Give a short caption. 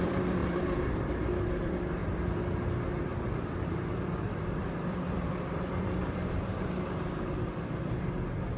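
An engine idling, a steady low drone with an even hum.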